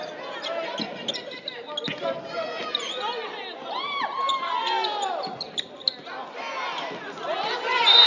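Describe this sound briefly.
Sneakers squeaking on a hardwood basketball court in short rising-and-falling chirps, with the basketball bouncing and players calling out across the gym.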